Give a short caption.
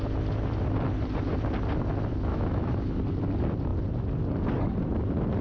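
UTV engine running steadily under way on a sandy trail, with wind buffeting the microphone and knocks and rattles from the vehicle over the bumps.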